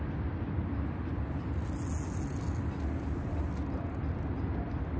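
Steady low rumbling noise, with a brief high hiss about two seconds in.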